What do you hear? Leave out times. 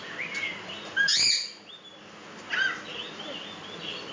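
Many caged birds chirping and chattering without pause.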